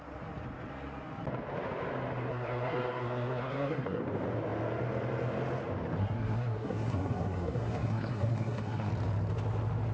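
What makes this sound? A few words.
race truck engine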